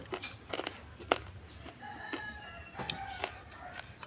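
A rooster crows in the background about two seconds in, one call lasting a little over a second. Sharp little clicks and smacks of hand-eating, fingers working sticky rice, are heard throughout, the loudest about a second in.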